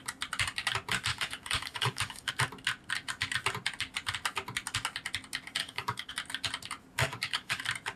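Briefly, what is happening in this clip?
Typing test on an Armaggeddon SMK-9R low-profile TKL mechanical keyboard fitted with dustproof Autumn Red low-profile switches.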